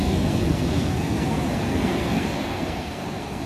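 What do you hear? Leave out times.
Ocean surf breaking and washing up the beach, with wind rumbling on the microphone.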